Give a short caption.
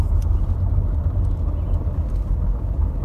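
Car driving along an unpaved forest road, heard from inside the cabin: a steady low rumble of engine and tyres on the dirt surface.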